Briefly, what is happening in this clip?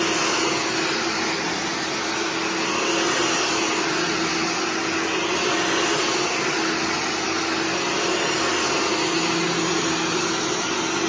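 Shark Stratos upright vacuum running on carpet.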